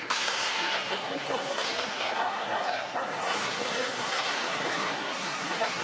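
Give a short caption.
Ice hockey play: repeated knocks and thuds of pucks, sticks and players against the boards, over many voices calling and shouting from the stands and bench.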